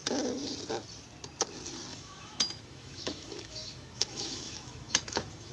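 Metal ladle stirring tamarind and dried-plum water in an aluminium karahi, clinking and scraping against the pan's side at an irregular pace of about one clink a second.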